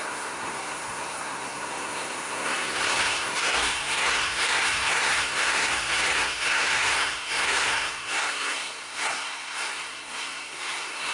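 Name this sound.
drill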